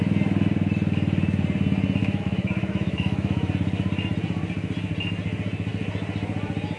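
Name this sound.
motorcycle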